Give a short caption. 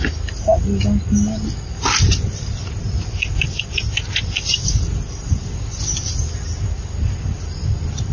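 Macaques with a baby.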